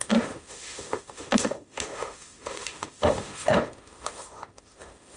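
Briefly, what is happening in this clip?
Handling noise from a portable juicer blender's plastic bottle, knocked, clicked and scraped close to the microphone in irregular bursts, with two sharp knocks standing out. The blender's motor is not running.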